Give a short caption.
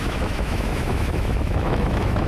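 Wind buffeting the microphone in a steady, loud low rumble, over the noise of street traffic.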